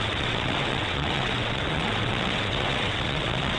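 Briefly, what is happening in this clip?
Ducati 888's 90-degree V-twin idling steadily, loud and close.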